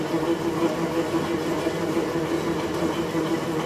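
Polyester film slitting-rewinding machine running steadily, giving an even mechanical hum with one strong, slightly pulsing tone.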